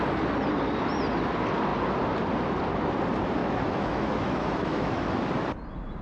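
Steady rush of running water in a stone spillway channel, with faint bird chirps over it. It cuts off suddenly near the end, leaving a much quieter outdoor background.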